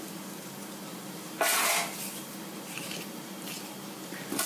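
Biscuits handled on a porcelain plate: two brief clatters against the china, one about one and a half seconds in and one near the end, with quiet room tone between.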